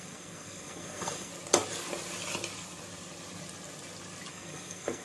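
Thick chicken korma masala sizzling and bubbling in a metal pot as it is fried and stirred with a ladle. One sharp clink of the ladle against the pot comes a little under two seconds in, with a few lighter knocks around it.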